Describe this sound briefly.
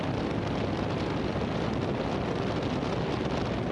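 UTV engine running while driving on a trail.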